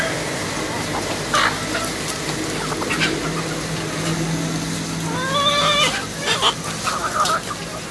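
A flock of hens and roosters clucking and calling every second or two, with a few drawn-out calls a little past the middle.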